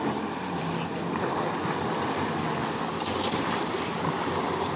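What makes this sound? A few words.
jet ski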